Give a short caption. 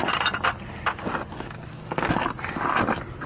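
Scattered clicks, clinks and rustles of tools and parts being handled, with shuffling steps, over a steady low hum.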